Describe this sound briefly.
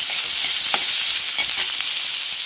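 Chopped onions frying in hot mustard oil in a kadhai: a steady sizzle, with a steel spatula now and then scraping and tapping the pan as they are stirred.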